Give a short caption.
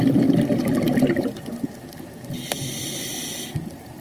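A scuba diver's regulator underwater, breathing at a steady pace.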